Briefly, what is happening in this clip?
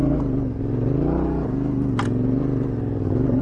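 Yamaha Ténéré 700's parallel-twin engine pulling under load up a steep dirt hill climb.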